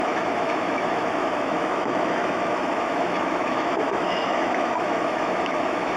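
A few faint, scattered clicks from a glass jar of ammonium nitrate and water being mixed to dissolve the salt, over low room noise.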